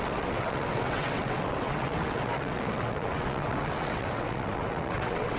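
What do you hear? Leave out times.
Steady rushing noise of moving water and wind buffeting the microphone, with a few faint ticks.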